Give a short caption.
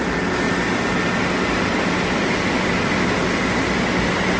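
Two-speed ventilation motor of a vapor degreaser's lip exhaust running, a steady rush of air drawn into the exhaust slot.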